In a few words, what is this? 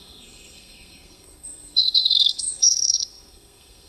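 bird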